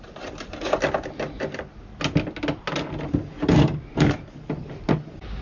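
Plastic dust filters being slid into a split air conditioner's indoor unit, a quick series of plastic clicks and knocks, the loudest a little under three and a half seconds in.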